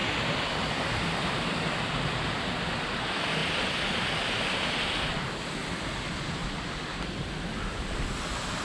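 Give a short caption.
Waterfall rushing.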